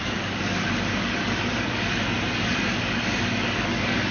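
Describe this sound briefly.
Steady hum and hiss of aquarium life-support equipment, the water pumps and air lines running the seahorse tanks.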